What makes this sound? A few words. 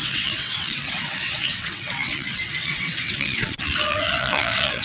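chicken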